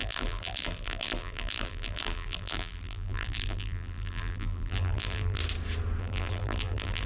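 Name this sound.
jump rope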